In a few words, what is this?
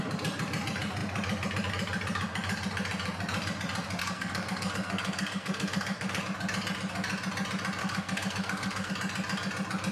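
motorcycle engine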